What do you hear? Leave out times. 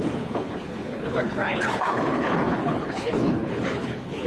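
Bowling alley ambience.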